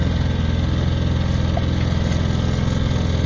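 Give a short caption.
Fishing boat's engine running steadily at low trolling speed, a low even drone.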